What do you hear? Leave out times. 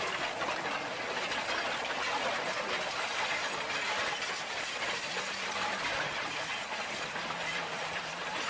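Tume Maximaster 6001 direct drill working a stony field: its disc coulters and press wheels grinding through soil and stones, a dense, steady rattle and clatter of stones and metal.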